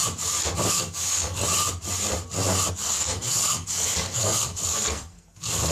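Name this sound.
hand saw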